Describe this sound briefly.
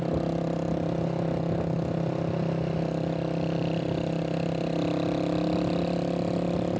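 Small motorcycle engine running steadily at road speed, heard from on the moving bike, with wind rumbling on the microphone.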